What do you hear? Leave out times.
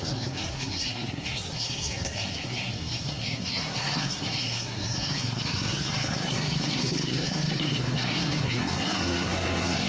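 Edible-nest swiftlet calls, a dense, unbroken chatter of rapid chirps and trills, from a swiftlet house's call-playback speakers being tested, mixed with the swiftlets circling the house.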